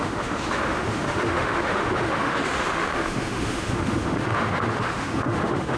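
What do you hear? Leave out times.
Rough sea rushing and breaking along the hull of a cargo ship under way, with strong wind buffeting the microphone. Now and then a wave slaps against the side, louder than the steady rush.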